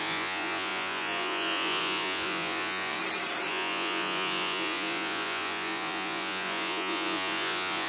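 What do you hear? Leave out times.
Shark Stratos upright vacuum cleaner running on carpet, its motor and brushroll making a steady loud whir.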